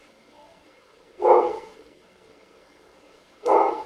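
A dog barking twice: two short barks, the first about one and a half seconds in, the second near the end.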